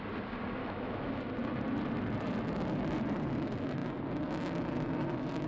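Loud jet noise from an F-15C Eagle's two Pratt & Whitney F100 turbofans on afterburner during a fast pass: a deep, dense rumble with sharp crackling through the middle, easing off near the end.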